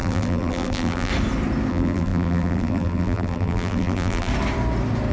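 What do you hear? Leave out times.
Scania K94UB bus with a loud ZF automatic gearbox whining over the engine's low rumble, heard from inside the cabin.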